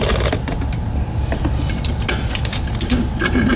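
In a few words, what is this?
handling noise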